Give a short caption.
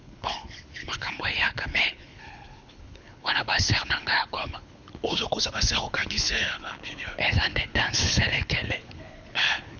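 Speech: a man talking into a handheld microphone in short phrases with brief pauses.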